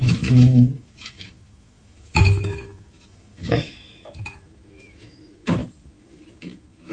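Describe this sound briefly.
Dry, crusty bread cubes being handled: irregular short crunches and scratchy rubbing sounds, faint, spread through the whole stretch.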